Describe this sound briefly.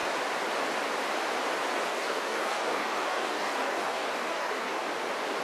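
Tidal water rushing and churning steadily through a narrow rock gorge, a constant white-water rush with no breaks.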